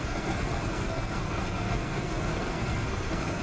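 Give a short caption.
Steady cabin noise of a Boeing 747-400 taxiing, its jet engines running evenly at low thrust and heard through the fuselage.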